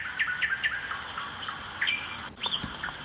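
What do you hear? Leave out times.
Water running in a glass-cylinder vortex fountain, growing louder as the cylinder fills.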